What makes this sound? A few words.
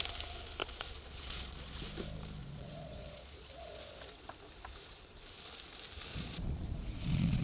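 grass rustling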